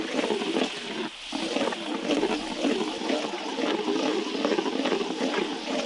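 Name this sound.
sizzling sauce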